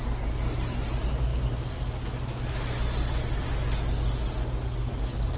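Glass-walled elevator car descending, a steady low rumble of the moving cab.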